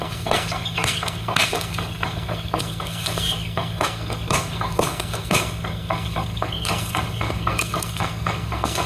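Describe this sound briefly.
Lump charcoal being chopped and broken up in a metal bucket stove.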